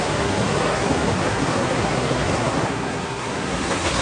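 Ocean surf washing over a shallow beach, a steady rush of noise that eases slightly about three seconds in.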